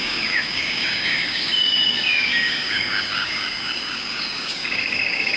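Outdoor bush ambience: birds calling in short downward chirps over a steady high insect drone. About a second before the end, a fast insect trill starts.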